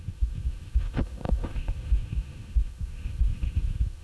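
Irregular low thuds and rumble close on the microphone, with two sharp clicks a little after a second in, over a faint steady hiss.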